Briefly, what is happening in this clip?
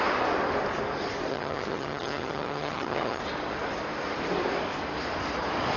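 Road traffic on a wide city avenue.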